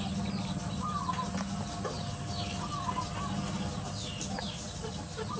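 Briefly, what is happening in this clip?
Birds chirping: many quick, high, falling chirps.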